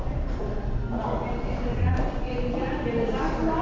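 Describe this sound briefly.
Indistinct talking, with footsteps on a hard stone floor and a few thumps.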